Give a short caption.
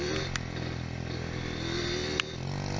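ATV engine running and revving up and down as it rides, with sharp knocks and rattling clatter.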